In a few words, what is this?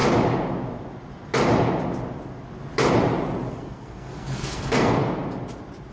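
handgun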